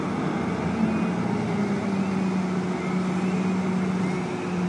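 Fire apparatus engine running steadily under an even rushing noise from fire hoses spraying water onto a burning garbage truck.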